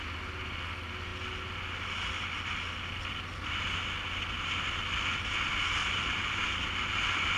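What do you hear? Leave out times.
Yamaha Super Ténéré's parallel-twin engine running at a steady cruising pace on a dirt track, with tyre and wind rush on the camera microphone.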